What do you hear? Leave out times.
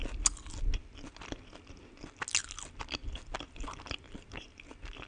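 Crunching bites and chewing of a crispy, sugar-coated Korean corn dog, right up against the microphone, in uneven bursts of sharp crackles.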